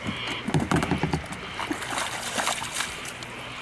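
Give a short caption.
Feet wading in shallow river water beside a kayak, the water sloshing around the legs and hull.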